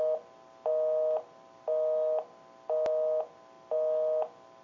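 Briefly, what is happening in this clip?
Touch-tone keypad beeps as a number is dialed on a payphone.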